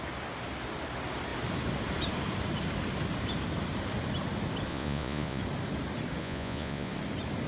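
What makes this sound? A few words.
ocean surf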